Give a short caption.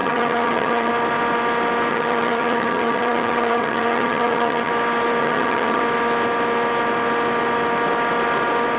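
Model airplane's motor and propeller droning at one steady pitch, with wind rushing over the onboard camera.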